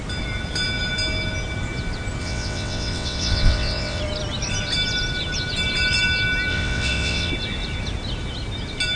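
A chime struck three times, about four seconds apart, each strike ringing on with several steady tones, over continuous birdsong.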